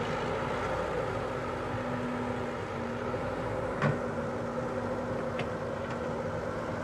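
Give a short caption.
Caterpillar hydraulic excavator's diesel engine running steadily while it digs.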